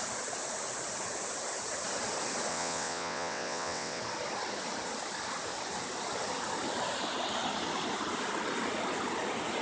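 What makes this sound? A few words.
waterfall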